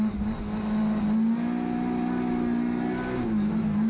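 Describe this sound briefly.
Race-tuned Lada 2101's four-cylinder engine running hard at high revs, heard from inside the cabin.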